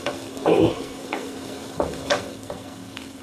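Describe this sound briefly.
Sliced onions frying in oil in a non-stick kadai with a soft sizzle.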